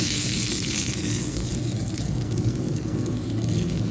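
Hot fat sizzling in a perforated stainless frying pan just emptied of fried meat patties, fading over the first couple of seconds, with a couple of light clicks and a steady low hum underneath.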